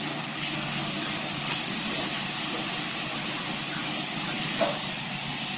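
A shallow layer of water boiling hard in a small non-stick frying pan, a steady bubbling hiss with a few small pops. The water is being boiled off so the pan is dry before the chicken goes in.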